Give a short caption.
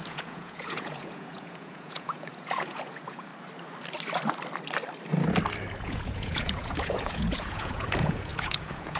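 Sea kayak under way: irregular paddle splashes and water sloshing against the hull, with wind rumbling on the deck-mounted microphone.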